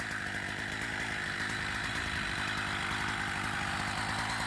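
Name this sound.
chainsaw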